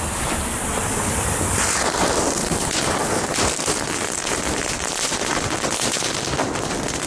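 Small ground firework fountains burning together. A hissing spray of sparks with dense crackling starts suddenly about one and a half seconds in and keeps going.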